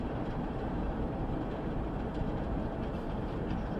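Steady rumble of a truck cruising at highway speed, heard from inside the cab: engine and tyre noise. A single sharp click sounds a fraction of half a second in.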